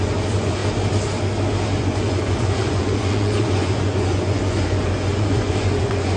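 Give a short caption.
Steady low electrical hum of supermarket chest freezers running.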